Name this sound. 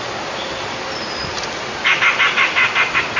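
bird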